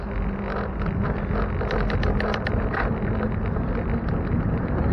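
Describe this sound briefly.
Wind on the microphone and road noise while riding a bicycle.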